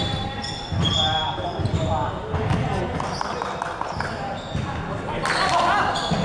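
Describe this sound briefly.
Basketball bouncing on a hardwood court, with short sharp knocks scattered through, among players' calls. Everything echoes in a large sports hall.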